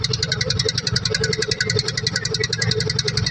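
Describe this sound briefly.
Motor boat's engine running steadily.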